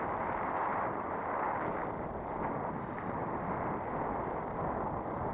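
Steady rush of wind and road noise while riding a bicycle along a paved road, heard through a bike- or helmet-mounted camera's microphone.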